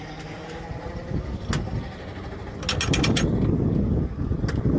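Electric tram running on rails: a steady low rumble of the wheels with a faint motor hum, a quick run of metallic clicks about three seconds in, and the rumble growing louder from there.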